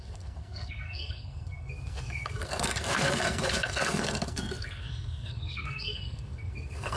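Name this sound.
rustling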